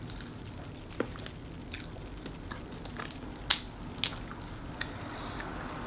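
Close-miked eating of boiled shellfish: a handful of sharp cracks and clicks of shells being broken and peeled, the two loudest just past the middle about half a second apart, with quiet chewing between.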